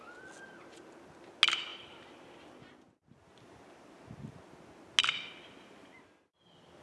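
Two sharp, ringing pings of a metal baseball bat striking the ball, about three and a half seconds apart.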